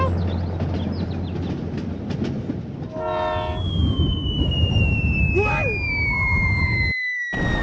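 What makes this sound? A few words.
train horn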